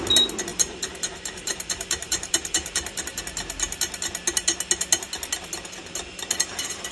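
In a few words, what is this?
whisk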